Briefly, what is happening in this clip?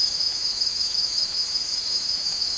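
Night-time rainforest insect chorus: a dense, steady, high-pitched trilling that pulses slightly and never lets up.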